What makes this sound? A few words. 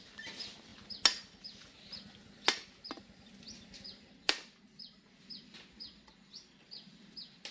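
knife on coconut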